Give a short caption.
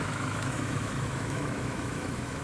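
Scania R580 tractor unit's diesel engine running as the truck slowly approaches, growing steadily louder.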